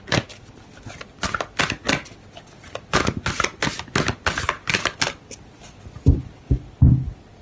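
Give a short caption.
A tarot deck shuffled by hand.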